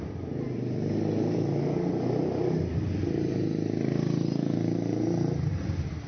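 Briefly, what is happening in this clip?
Motorcycle engine running close by.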